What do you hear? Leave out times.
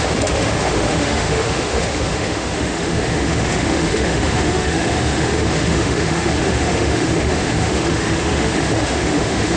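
Steady rush of a small mountain creek flowing over rocks.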